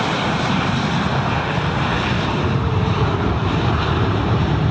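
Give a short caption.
Airbus A321 jet engines at takeoff power during the takeoff roll: a loud, steady, full-range rumble and hiss.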